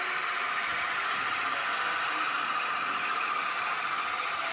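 Steady diesel engine running sound from model diesel locomotives hauling a freight train past.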